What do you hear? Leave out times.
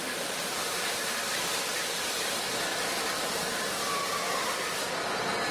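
A steam locomotive standing at a platform, blowing off steam with a loud, steady hiss.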